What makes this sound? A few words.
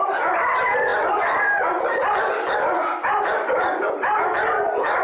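dogs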